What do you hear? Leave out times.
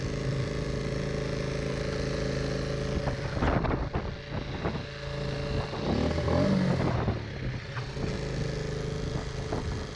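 Small off-road vehicle's engine running steadily.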